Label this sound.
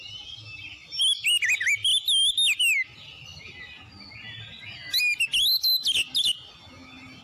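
magpie-robin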